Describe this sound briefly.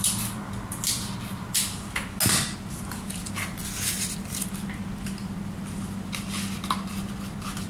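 Fresh leaves being handled and trimmed.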